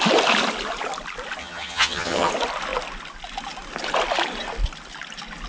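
Creek water trickling, uneven, with a few brief louder moments.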